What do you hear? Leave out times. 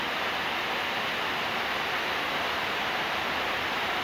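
Heavy rain falling steadily, an even hiss with no breaks or changes.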